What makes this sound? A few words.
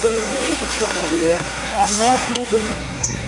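voice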